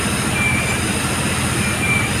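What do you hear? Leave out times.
Steady insect chorus: several high shrill tones running on.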